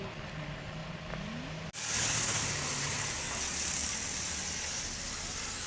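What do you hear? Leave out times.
A steady low engine-like hum.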